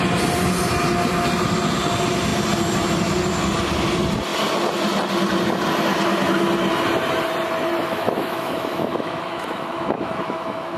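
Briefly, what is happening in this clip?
BNSF double-stack intermodal freight train rolling past, a loud, steady rumble and clatter of wheels on rail.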